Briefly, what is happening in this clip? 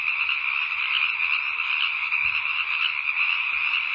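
Dense, steady night chorus of frogs calling, many rapid overlapping calls with no pause.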